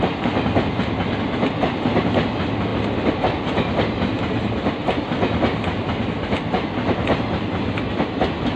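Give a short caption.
Indian Railways WAP-7 electric locomotive sounding two long horn blasts as the express passes at speed.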